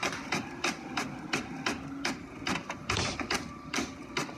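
HP Envy 4520 inkjet printer running its paper feed, drawing a sheet through with a rapid, even series of mechanical clicks, about four a second.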